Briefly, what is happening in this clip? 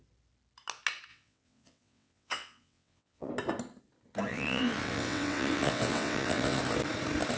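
Electric hand mixer running steadily, its beaters whirring through a creamy cheese batter in a glass bowl.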